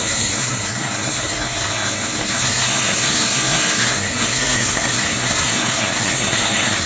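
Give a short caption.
Automatic padlock assembly machines running.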